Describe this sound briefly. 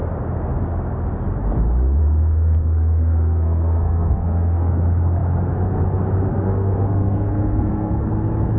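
A car driving at road speed: steady road and wind noise with a deep drone.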